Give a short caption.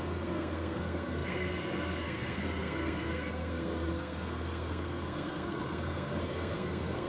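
MAZ log truck's diesel engine running steadily, heard from inside the cab while the truck is towed slowly through mud.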